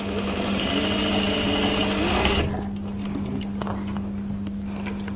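Electric sewing machine stitching a seam in cashmere fabric, its pitch rising as it speeds up, then stopping abruptly about two seconds in. A few light clicks follow as the fabric is drawn off the machine.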